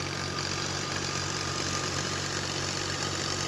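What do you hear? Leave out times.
Engine of wheat-harvesting farm machinery running steadily.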